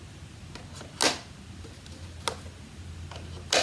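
Two sharp clicks about two and a half seconds apart, with a fainter tap between them: letter tiles being picked up and set down on a metal baking tray.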